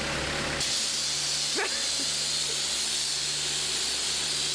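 Self-service car-wash pressure-washer lance spraying water onto wet concrete: a loud, steady high hiss that starts about a second in, over the steady hum of the wash machinery. A brief rising squeak comes in the middle.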